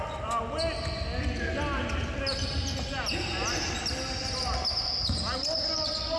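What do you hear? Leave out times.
Basketballs dribbling and bouncing on a hardwood court in a large arena, with players and coaches talking and calling out over the bouncing.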